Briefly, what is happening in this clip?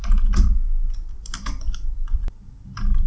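Typing on a computer keyboard: quick runs of key clicks in two bursts.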